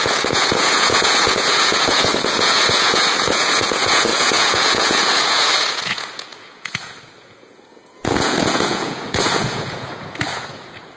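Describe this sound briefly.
Fireworks going off.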